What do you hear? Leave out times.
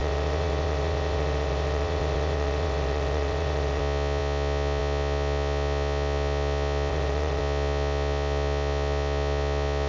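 A steady electrical hum: a low drone with a higher tone over it, unchanging in pitch and loudness.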